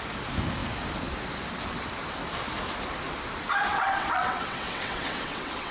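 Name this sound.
dog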